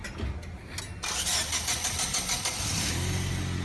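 A car engine being cranked by its starter, a quick even chatter for about a second and a half, then catching about three seconds in and settling into a steady idle.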